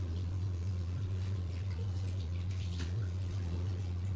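Water running and dripping into a plastic bathroom washbasin as someone rinses at it, over a steady low hum.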